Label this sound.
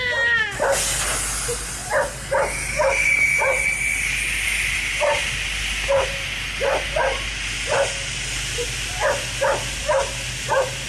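dog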